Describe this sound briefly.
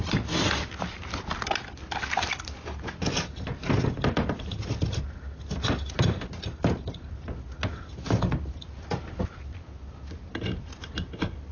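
Parts of a Riga-12 moped engine being handled and taken apart.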